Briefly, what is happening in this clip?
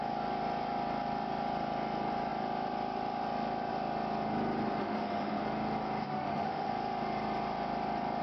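John Deere LX176 lawn tractor engine running steadily under load, heard from the driver's seat while the tractor plows slush. The engine note holds level.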